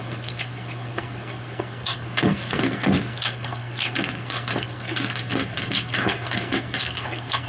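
Eating sounds of a person chewing rice and fish with his mouth full: irregular soft wet clicks and lip smacks, with two louder smacks about two and a half and three seconds in, over a steady low hum.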